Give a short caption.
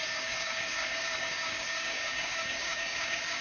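Electric meat grinder switched on and running with a steady motor whine.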